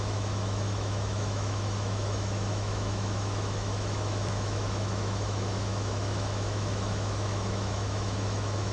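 Aircraft engines and propellers droning steadily, heard from inside the cabin: a deep constant hum with a fainter, slowly pulsing tone above it and a hiss of airflow.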